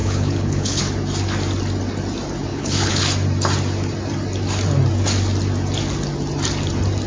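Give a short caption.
A hand squishing and turning raw chicken pieces in a wet masala marinade in a steel bowl: soft, irregular wet squelches over a steady low hum.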